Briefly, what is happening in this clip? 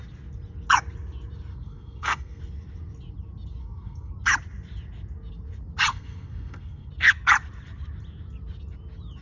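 French Bulldog puppy barking in short, sharp, high barks, about eight of them spaced irregularly.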